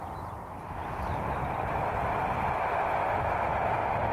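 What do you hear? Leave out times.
InterCity 125 HST running through open country. First a distant train's rumble fades away under small bird chirps.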